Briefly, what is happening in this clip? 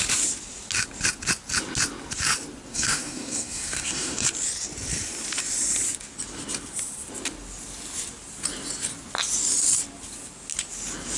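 Wooden comb drawn through hair and fingernails picking at the scalp close to the microphone: soft swishing strokes and sharp clicks.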